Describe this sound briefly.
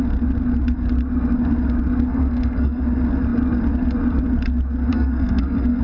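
Steady low rumble of a bicycle riding along a highway-side cycle lane: tyre and wind noise on a bike-mounted camera, with motor traffic running alongside. A few faint clicks are heard.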